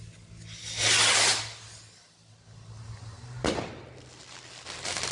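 FireHawk Fab 4 series stick rocket (Fab 1) launching with a loud whoosh lasting under a second, then about two seconds later a single sharp bang as it bursts in the air. A low steady hum runs underneath.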